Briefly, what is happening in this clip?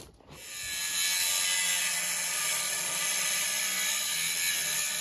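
Cordless angle grinder with a thin cut-off wheel cutting through steel pipe.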